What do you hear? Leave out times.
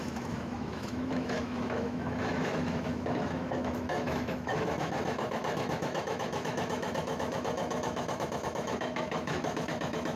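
Hyundai crawler excavator's hydraulic rock breaker hammering rock.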